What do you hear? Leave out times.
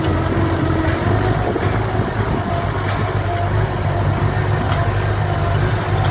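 Diesel tractor engine running steadily under load, pulling a tine cultivator through the soil.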